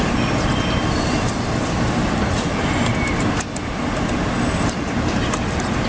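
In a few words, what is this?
background noise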